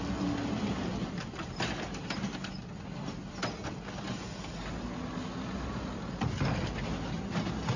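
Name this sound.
garbage truck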